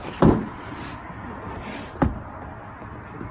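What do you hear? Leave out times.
Cardboard projector packaging being handled: scattered taps and knocks as the outer sleeve is slid off and the red box's lid is opened.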